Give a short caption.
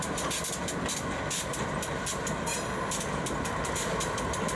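BNSF and Norfolk Southern diesel-electric locomotives running as they move slowly past, a steady engine rumble with a dense high crackle of clicks throughout.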